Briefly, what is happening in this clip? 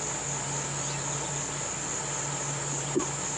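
Steady, high-pitched chorus of insects such as crickets.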